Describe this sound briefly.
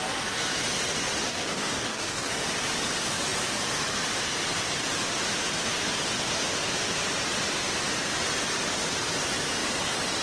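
Standing steam locomotive hissing steam in a steady, unbroken rush, loud and high-pitched, with no chuffing.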